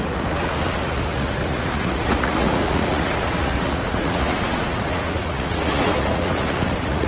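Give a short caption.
Wind buffeting the microphone over choppy water, with waves washing.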